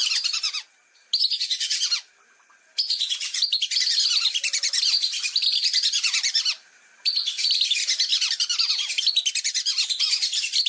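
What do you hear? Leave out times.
A flock of whistling ducks calling, many shrill falling whistles overlapping densely, broken by a few short pauses. It is a recorded lure call used to draw whistling ducks in.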